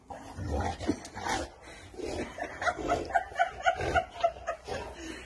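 A dog whining in a quick run of short, high notes in the middle, along with a few dull thumps, while it play-bites and tussles with a person to get him to play.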